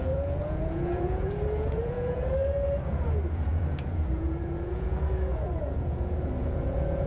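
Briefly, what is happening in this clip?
Scania L94UB bus's nine-litre five-cylinder diesel and ZF 5HP502C automatic gearbox accelerating.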